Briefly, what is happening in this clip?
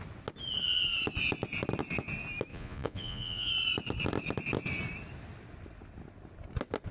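Daytime fireworks display.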